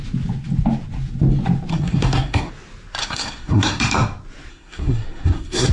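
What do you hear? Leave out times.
Handling clicks and knocks as a plastic wall-outlet cover plate is taken off the wall and set down on a bathroom countertop.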